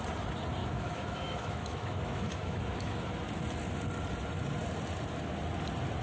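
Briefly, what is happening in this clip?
Steady rush of wind and road noise from a bicycle rolling along a wet street.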